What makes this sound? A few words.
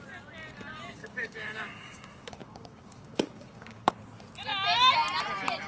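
softball bat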